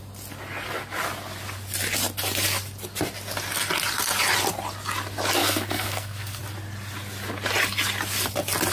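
Cloth being dipped and worked by hand in a tub of wet concrete mix: irregular rustling handling noises, with one sharp knock about two and a half seconds in.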